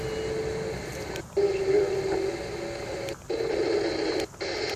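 President Grant II CB radio receiving band static on AM as it is stepped through channels. The hiss drops out briefly about six times at uneven intervals, and short steady tones come and go on some channels.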